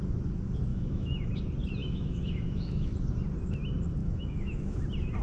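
Birds calling in a series of short, bending whistled chirps, over a steady low background rumble.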